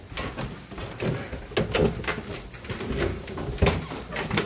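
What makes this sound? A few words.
footsteps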